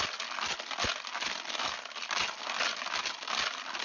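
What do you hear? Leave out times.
Brass rifle cartridge cases and polishing media rattling and clinking as they tumble in a spinning plastic rotary media separator basket, sifting the media off the cases.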